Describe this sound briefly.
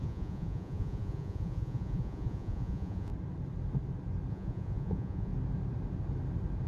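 Steady road and engine rumble inside a car's cabin at motorway speed, tyres running on a wet road surface.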